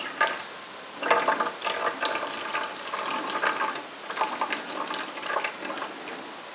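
Soy sauce trickling faintly from a bottle's pour spout into a stainless steel bowl, an uneven trickle that starts about half a second in and thins out near the end.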